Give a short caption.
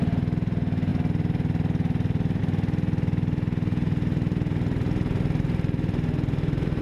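Indoor rental go-kart's small engine running hard under racing, heard close from the kart itself, with a steady low drone that dips briefly a couple of times as the driver comes off the throttle for corners.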